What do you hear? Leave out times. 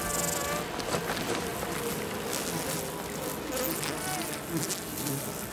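A swarm of wasps buzzing around their hanging nest: many overlapping buzzes that rise and fall in pitch as single insects pass close.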